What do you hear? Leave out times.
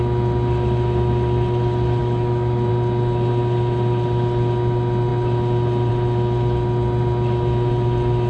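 Small benchtop metal lathe running steadily with a constant hum, spinning a pool cue while its new leather tip is burnished.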